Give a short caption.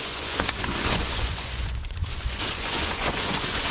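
Plastic garbage bags rustling and crinkling as gloved hands rummage through a wheelie bin, with a steady run of small crackles and knocks.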